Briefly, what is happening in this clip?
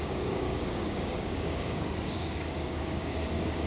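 Prambanan Ekspres diesel multiple unit approaching slowly: a steady low engine drone.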